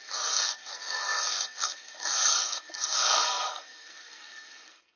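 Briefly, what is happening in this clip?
Wood being sanded or rubbed by hand, most likely the maple bowl.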